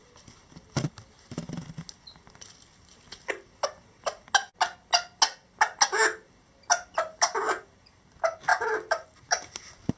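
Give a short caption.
Lavender Old English Game bantam hen clucking among her newly hatched chicks as they feed, with many short sharp clucks and pecking taps throughout.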